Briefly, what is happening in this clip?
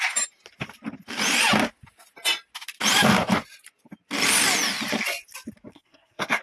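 Electric power drill with a screwdriver bit driving screws into a plywood cupboard, run in about eight short bursts with pauses between them.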